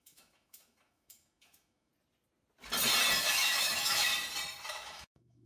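Dishes clinking lightly in a dishwasher's lower rack as a dog noses at them, then a loud crash of plates and bowls clattering out of the rack, lasting about two and a half seconds.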